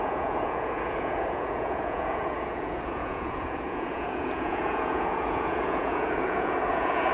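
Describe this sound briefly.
Jet engines of a Boeing 787 widebody at taxi power as the airliner taxies by.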